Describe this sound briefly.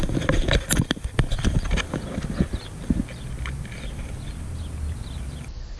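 Close handling noise while a crappie is held.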